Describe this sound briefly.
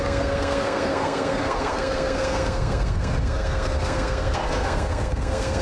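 Caterpillar tracked delimber working: its diesel engine and hydraulics run with a steady whine over a heavy rumble.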